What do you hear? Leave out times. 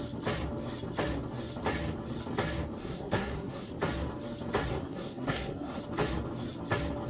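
Peerless power hacksaw with a 14 TPI blade cutting dry through a 1¼-inch ductile iron round, the blade rasping through the metal on each stroke in a steady, even rhythm.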